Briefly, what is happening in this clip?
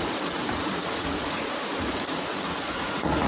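A loose dough of wheat flour, gram flour and semolina, mixed with coconut milk, being kneaded by hand in a steel bowl: faint squishing and pressing. A few light clicks and taps come through.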